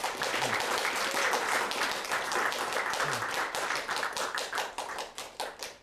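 Audience applauding: many people clapping at once, thinning to a few separate claps near the end before it stops.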